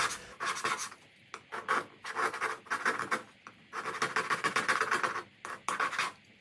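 Putty knife scraping latex paint off plywood in quick, short strokes that come in runs with brief pauses. The paint was treated with vinegar and is only slightly softened, so it comes off hard.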